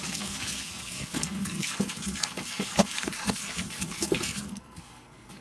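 Water from a kitchen tap running into a stainless-steel sink and splashing over hands being rinsed, with irregular splashes and drips. It drops away suddenly about five seconds in.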